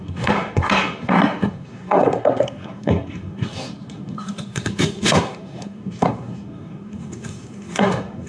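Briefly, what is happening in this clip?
A cleaver slicing carrot and lotus root on a wooden chopping board.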